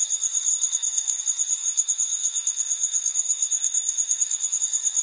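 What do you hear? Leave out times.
Crickets chirring.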